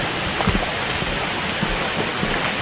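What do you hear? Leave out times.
Hiker walking on a dirt forest trail: scattered light footstep crunches over a steady rushing hiss.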